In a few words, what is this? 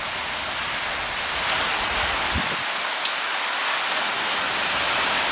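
rain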